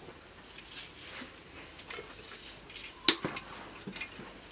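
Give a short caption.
Scattered light clicks and knocks of ingredients being handled on a wooden chopping board.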